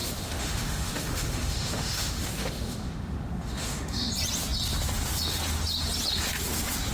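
Outdoor ambience on a walk: a steady low rumble with light footsteps and scattered faint, short bird chirps.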